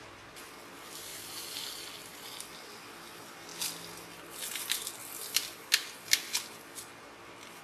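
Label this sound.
water pouring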